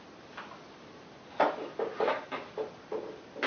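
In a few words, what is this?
portafilter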